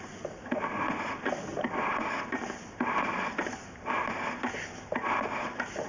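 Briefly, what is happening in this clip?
Drain camera push rod being fed by hand into a 100 mm PVC pipe.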